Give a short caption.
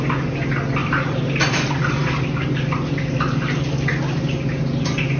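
Working kitchen noise: a steady low hum under watery liquid sounds and scattered light clinks and clatters of pots and utensils.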